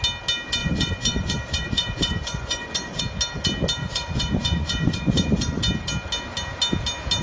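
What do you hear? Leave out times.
Railroad crossing bell ringing steadily with evenly repeated strikes, the crossing activated by a long switching train on the adjacent track.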